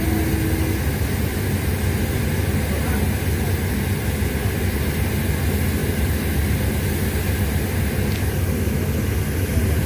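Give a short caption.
Steady low rumble of ship's machinery on deck.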